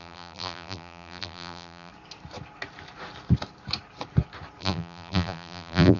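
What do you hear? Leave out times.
Fluffy slime made from shaving cream and borax water being squeezed and kneaded by hand in a glass bowl.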